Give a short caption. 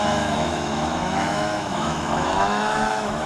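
Engines of two radio-controlled aerobatic model planes, one a Sukhoi 31 model, running with their pitch rising and falling again and again. The throttle is being worked to hold a plane hanging nose-up in a hover.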